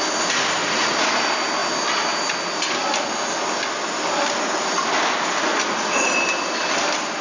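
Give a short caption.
CNC hydraulic die forging hammer striking a red-hot steel billet in a connecting-rod die.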